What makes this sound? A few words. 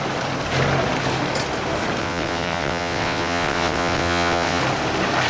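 jeep engine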